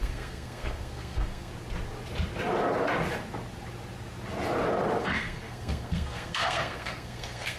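Kitchen drawers and cupboard doors being opened and shut: a few sliding swells with small knocks in between.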